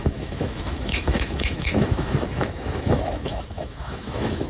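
Small dog rummaging in bedding on a bed, the covers rustling, with a quick run of four sharp clicks about a second in and a few softer ones after.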